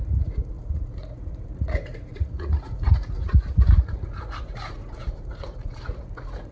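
Weimaraner–Labrador mix dog lapping and slurping raw egg from a stainless steel bowl, quick wet licks one after another. A few loud low thumps come in the middle, the loudest sounds here.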